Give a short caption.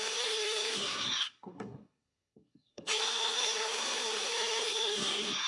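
Electric drill boring holes into a kayak's plastic hull.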